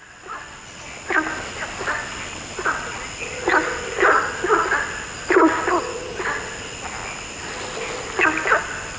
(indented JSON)
{
  "title": "三角崙, 魚池鄉五城村 - Frogs sound",
  "date": "2016-04-19 19:01:00",
  "description": "Ecological pool, In the pool, Frogs chirping, Bird sounds, Firefly habitat area\nZoom H2n MS+XY",
  "latitude": "23.93",
  "longitude": "120.90",
  "altitude": "756",
  "timezone": "Asia/Taipei"
}